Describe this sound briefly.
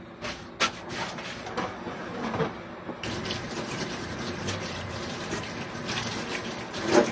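Tap water running into a stainless steel sink while dishes are rinsed under it. A few clinks of dishes come first.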